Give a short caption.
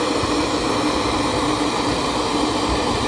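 Steady static hiss from a Sony CXA1619 radio receiver board tuned to an empty TV band with no station on it, with a low steady hum under the hiss.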